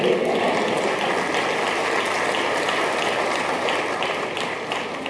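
Congregation applauding, fading away over the last second or two.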